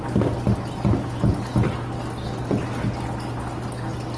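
Fry bread dough frying in hot grease in a skillet: a faint steady sizzle, with several short pops during the first two seconds.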